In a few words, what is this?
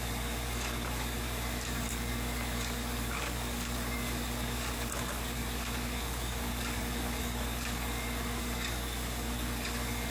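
ticking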